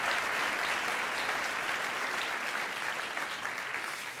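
Large theatre audience applauding, a dense patter of many hands clapping that starts to fade near the end.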